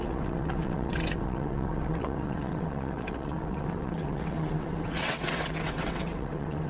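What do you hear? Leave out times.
Eating in a car: chewing, scraping and crinkling of food wrappers.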